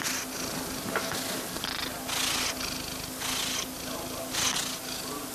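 Domestic cat purring close to the microphone, with a breathy rush of air about once a second.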